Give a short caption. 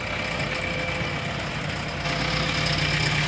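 JCB 3DX backhoe loader's diesel engine running steadily.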